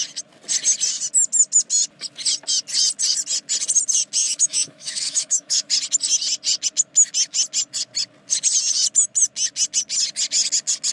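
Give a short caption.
Blue tit nestlings, 18 days old, begging in a dense, rapid, high-pitched chatter inside the nest box while an adult is at the nest. The chatter comes in runs broken by short pauses, over a faint steady hum.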